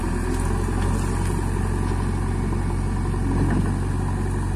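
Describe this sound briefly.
JCB backhoe loader's diesel engine running steadily while the backhoe arm digs and drags soil, with a few brief knocks.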